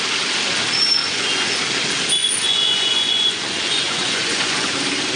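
Whole fish deep-frying in a large pan of hot oil, giving a steady crackling sizzle.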